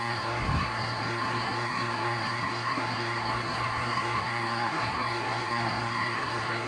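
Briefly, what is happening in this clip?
Vacuum pump running steadily, a constant hum with a few steady tones, as it evacuates the refrigerant lines of an emptied split air conditioner.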